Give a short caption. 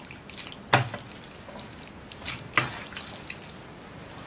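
Metal forks clinking and scraping against a stainless steel tray while stirring and lifting wet instant noodles in soup.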